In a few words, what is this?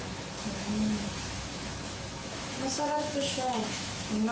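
frying pan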